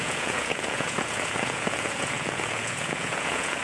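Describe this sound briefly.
Steady rain falling on standing floodwater: a dense, even hiss with many scattered drop ticks.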